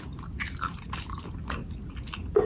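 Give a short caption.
Chewing and gnawing meat off boiled beef rib and neck bones, close to the microphone, with scattered short crunchy clicks.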